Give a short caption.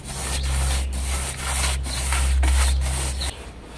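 Paintbrush bristles stroking paint onto a wooden window frame: a repeated scratchy rubbing.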